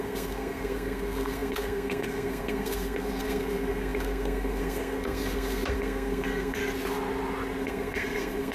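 Steady low hum in a small room with scattered light clicks and knocks, and two sharper clicks about halfway through.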